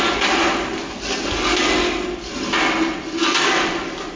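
Loud rustling with several sharp knocks close to the microphone, the sound of a handheld camera and clothing being jostled as someone moves right next to it.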